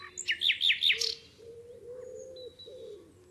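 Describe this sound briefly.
Common nightingale singing in separate phrases of loud repeated notes with short pauses between.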